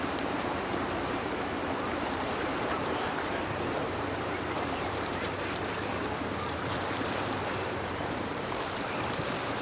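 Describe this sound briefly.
Rushing water and surf in a tidal inlet, with the low drone of a sportfishing boat's inboard engines underneath.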